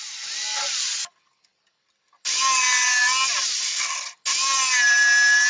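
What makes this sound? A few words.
jigsaw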